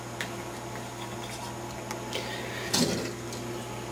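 Light handling sounds as a small stainless-steel plate electrolysis cell is set aside on a towel and another picked up: a faint click soon after the start and a slightly louder knock about three seconds in, over a steady low hum.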